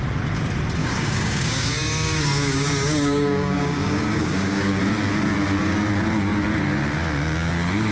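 Dirt bike engines revving on the track, the pitch rising and falling again and again as the throttle opens and closes.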